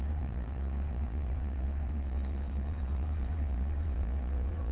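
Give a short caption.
Tokyo Metro 16000-series subway train running, heard from the driver's cab: a steady low rumble and hum.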